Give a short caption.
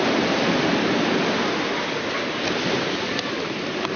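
Small Mediterranean waves washing and breaking on a sandy beach.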